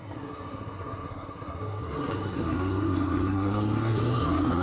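Honda CGL 125's single-cylinder four-stroke engine pulling away from a stop. It grows steadily louder and its pitch rises slowly as the bike accelerates.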